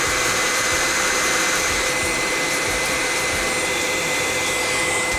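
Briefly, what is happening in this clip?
Hot air rework station blowing steadily, a rush of air with a fixed high whine, as it heats a small surface-mount capacitor off a laptop motherboard to find out whether that part is shorted to ground.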